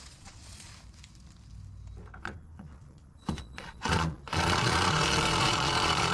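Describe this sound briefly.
Cordless drill backing screws out of the underside of a wooden brooder.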